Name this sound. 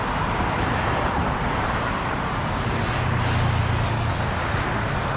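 traffic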